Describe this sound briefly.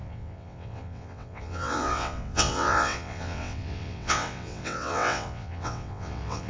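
Metal spoon scraping and clinking against a metal kadai while stirring a thick masala paste.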